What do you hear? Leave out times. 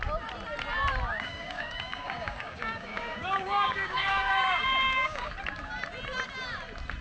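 Spectators yelling and cheering for passing cross-country runners, several high voices overlapping, some in long drawn-out shouts.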